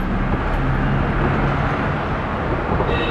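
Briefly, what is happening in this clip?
Street traffic heard from inside a moving car: the engine runs under steady road noise.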